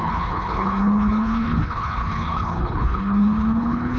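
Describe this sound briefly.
BMW E36 drift car doing donuts, heard from inside the cabin: the engine revs rise again and again while the rear tyres squeal in a long, wavering screech.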